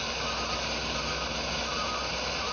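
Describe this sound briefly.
Handheld gas torch burning with a steady rushing hiss as its flame heats a copper pipe fitting for soldering.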